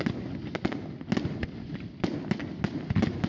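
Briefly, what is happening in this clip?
Fireworks display.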